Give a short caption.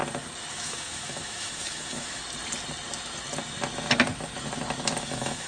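Tap water running steadily into a stainless steel sink while plastic blender parts are rinsed and scrubbed under the stream, with a few sharp clicks and knocks along the way.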